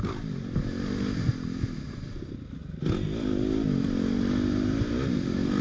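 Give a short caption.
Dirt bike engine revving, its pitch rising and falling as the throttle is worked, with knocks and rattles from the bike over the rough track.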